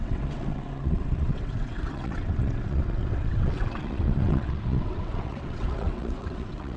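Wind buffeting the microphone on a fishing boat trolling through choppy water, the gusts rising and falling, with waves slapping and the boat's motor running low underneath.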